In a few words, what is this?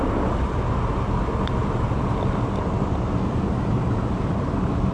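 golf putt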